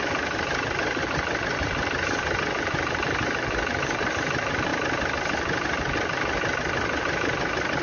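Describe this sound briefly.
Hyundai Porter II common-rail diesel engine idling steadily with a continuous diesel clatter. The mechanic, listening with a stethoscope probe, traces a small rattle to the timing chain, which he calls loud and says needs re-timing, and also finds a clogged injector.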